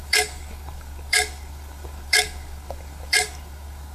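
Countdown clock ticking once a second, each tick a sharp, bright click with a brief ringing pitch, five ticks in all, counting down the seconds before a quiz question. A steady low hum runs underneath.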